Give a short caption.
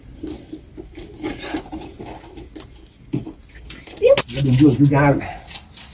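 Knife cutting raw vegetables by hand: a run of short sharp clicks and scrapes as a tomato, an onion and a potato are peeled and sliced.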